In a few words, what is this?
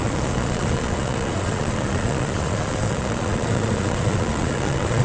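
truck engine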